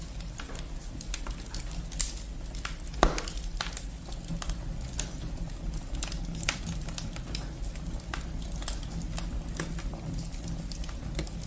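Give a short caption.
Wood fire burning in a fireplace, crackling continuously with many small pops and a few louder snaps, over a low steady rumble.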